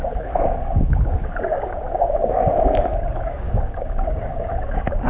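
Water noise picked up by a GoPro in its waterproof housing while snorkeling: a steady, muffled rushing with scattered small clicks and gurgles.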